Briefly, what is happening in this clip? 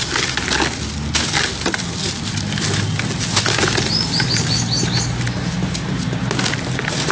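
Dry, gritty cement-sand chunks crumbled by hand, crunching and crackling as they break, with loose sand pouring and pattering into a bucket.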